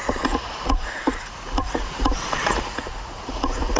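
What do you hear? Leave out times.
Mini-T RC truck driving hard through loose beach sand, with many irregular sharp clicks and knocks. Gusting wind rumbles on the microphone underneath.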